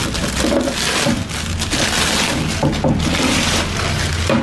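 Clear plastic film crinkling and crackling as it is peeled and pulled off a black plastic cable-storage box. A sharp click comes near the end as the box's lid is pried open.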